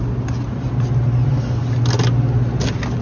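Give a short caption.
Steady low hum of refrigerated glass-door display coolers, with a few footsteps of slide sandals on a tile floor.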